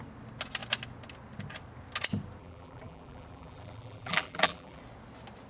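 Metallic clicks from the action of an SDM 98-K .22 LR bolt-action rifle being loaded and worked: a quick cluster of clicks about half a second in, a single click near two seconds, and two sharp clicks just after four seconds as the bolt is cycled.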